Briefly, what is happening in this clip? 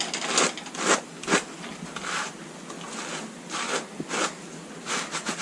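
A pair of hand carders drawn across each other through raw sheep's wool, making repeated short scratchy strokes.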